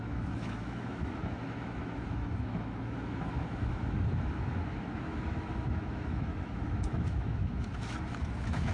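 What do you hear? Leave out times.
Caterpillar tracked excavator's diesel engine running steadily as its bucket works through a pile of wooden demolition debris, with a few sharp cracks and crunches of breaking wood.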